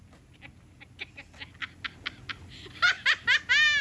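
A child's laughter: quick soft giggles coming faster and faster, then about four loud, high-pitched squeals of laughter from about three seconds in.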